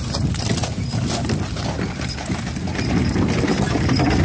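A pair of Clydesdale horses pulling a wooden wagon: steady hoofbeats with the rattle and clink of harness and wagon over a low rumble.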